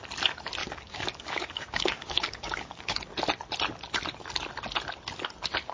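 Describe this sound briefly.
Two dogs lapping and slurping soupy food from wooden bowls.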